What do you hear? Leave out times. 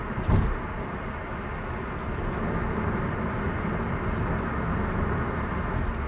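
Steady engine and tyre noise inside the cabin of a Hyundai Avante AD (Elantra) with a manual gearbox, cruising on an expressway.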